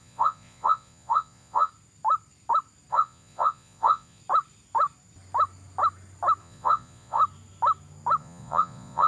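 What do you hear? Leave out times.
White-breasted waterhen (ruak-ruak) calling.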